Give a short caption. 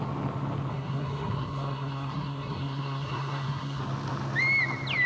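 A car engine runs steadily as the car approaches slowly.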